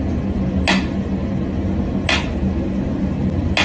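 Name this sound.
metronome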